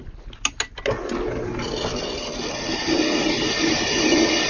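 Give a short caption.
A motorized shop tool runs steadily in two stretches.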